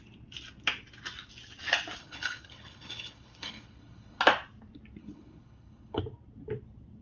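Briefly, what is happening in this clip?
Handling of TPMS sensors and small tools on a silicone bench mat.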